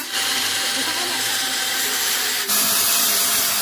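Handheld electric cutter (angle-grinder type) running with its cutting disc in a laptop's keyboard base: a steady grinding noise with a faint whine, dropping off briefly twice.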